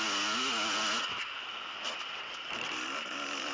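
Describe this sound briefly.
Off-road motorcycle engine heard from a helmet-mounted camera, revving up and dropping back again and again as the rider accelerates and shifts over the dirt track.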